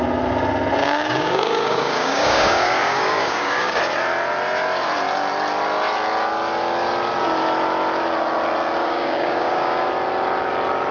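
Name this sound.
race car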